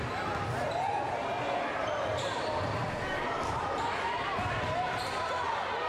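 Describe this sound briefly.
Basketball game sound in a gym: the ball bouncing on the hardwood floor in repeated low thumps, with players' and spectators' voices echoing in the hall.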